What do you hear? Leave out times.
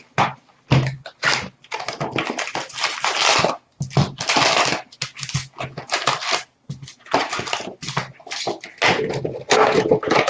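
A box of hockey trading cards being opened by hand and its wrapped packs pulled out and stacked.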